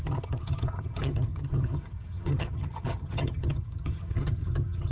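Irregular clunks, knocks and rattles of the steering column and the metal parts under the dashboard as the column is wiggled to work it loose, over a steady low rumble.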